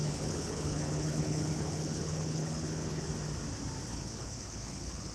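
A steady low mechanical hum over a constant high hiss; the hum fades out a little under three and a half seconds in.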